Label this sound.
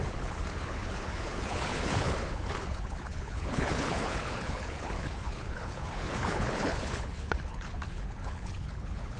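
waves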